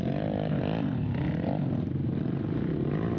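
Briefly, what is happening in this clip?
Single-cylinder engine of a Kawasaki KLX trail bike running under load up a rocky climb, its pitch rising and falling as the throttle is worked.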